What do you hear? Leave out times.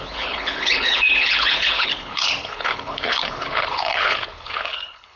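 Someone chewing crunchy tortilla chips (Doritos).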